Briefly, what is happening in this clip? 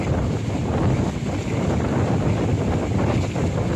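Steady rushing noise of a passenger train running at speed, heard from an open door or window, with wind buffeting the microphone.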